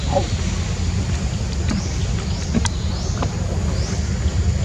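An insect calling in a repeating series of short, buzzy, high-pitched pulses over a steady low rumble, with a few faint clicks.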